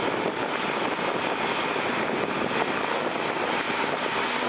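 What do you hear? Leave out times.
Volvo EC480DL crawler excavator's diesel engine and hydraulics running steadily under load as it digs and swings buckets of earth and rock.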